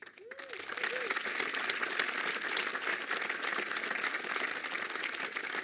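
Conference hall audience applauding steadily after a rallying line, with a couple of short calls from the crowd in about the first second.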